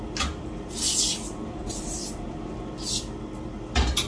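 Three short hisses of an aerosol degreaser can spraying, then a knock and a couple of light clicks near the end.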